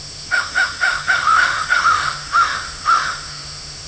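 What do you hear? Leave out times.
Birds calling in three bursts of rapid repeated calls.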